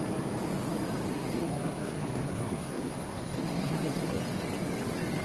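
Steady evening insect chorus: a constant high-pitched buzz over a low, even background rumble.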